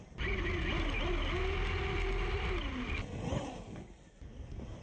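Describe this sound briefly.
Traxxas UDR RC truck's electric motor whining, rising and falling in pitch with the throttle as it drives over rough ground.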